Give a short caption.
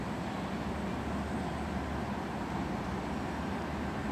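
Steady low rumble of slow-approaching diesel freight locomotives blended with road traffic, with a steady hum throughout.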